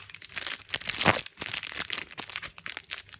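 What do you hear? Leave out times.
Plastic packaging of chocolate crêpes.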